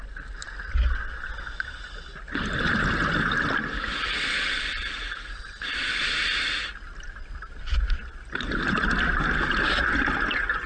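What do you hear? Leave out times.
Scuba diver breathing through a regulator underwater.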